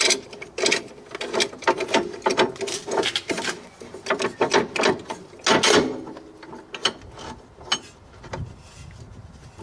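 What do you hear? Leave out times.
Hands working on a Mercedes W201's front suspension around the coil spring: irregular metallic clicks, knocks and rubbing.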